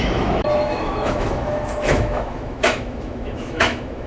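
Interior of a Toei Mita Line 6500 series subway car: a steady hum, broken by three short sharp knocks about two, three and four seconds in.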